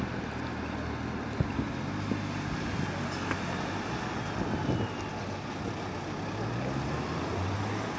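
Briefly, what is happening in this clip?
City street traffic: engines running low and vehicles driving past.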